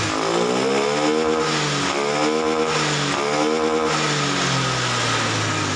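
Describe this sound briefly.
Honda Vario 110 scooter's single-cylinder engine idling.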